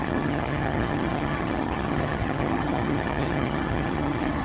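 Electric commuter train running at speed, heard from inside the carriage: a steady rumble of wheels and track with a constant low hum.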